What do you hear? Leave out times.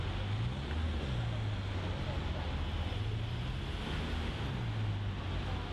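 Porsche 911 GT3 RS's naturally aspirated flat-six engine running at low speed as the car creeps forward.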